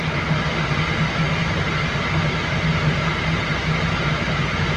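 Heavy diesel engine running with a steady low hum, heard from inside a vehicle cab.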